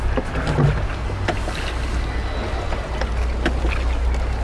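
Wooden rowing boat being rowed: the oars knock now and then in their rowlocks over a steady low rumble of wind on the microphone.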